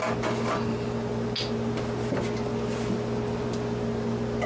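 A few faint clicks and light knocks of kitchen items being handled, mostly in the first two seconds, over a steady low hum.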